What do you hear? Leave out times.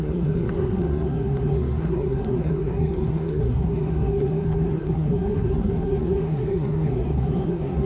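Steady cabin noise inside an Airbus A320 taxiing, heard from a window seat over the wing. The engines run at taxi power with an even rumble and a constant mid-pitched hum.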